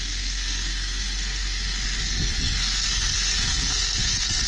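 Ford box truck's 7.3-litre Power Stroke turbo-diesel V8 idling with a steady rumble, getting slightly louder about halfway through.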